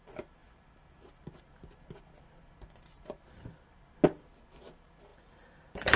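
Fingers rubbing and tapping on a paper-covered craft sign while pressing small pieces into place: scattered light taps, a sharper tap about four seconds in, and a brief rustling scrape near the end.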